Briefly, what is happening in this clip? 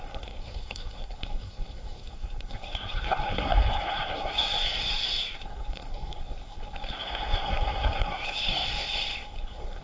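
A scuba diver breathing through a regulator underwater.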